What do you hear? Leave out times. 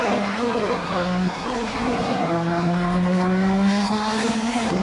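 Super Formula single-seater race cars' turbocharged four-cylinder engines at racing speed, revving up hard through quick upshifts, each rise cut off by a sudden drop, with falling pitch on downshifts in the first part.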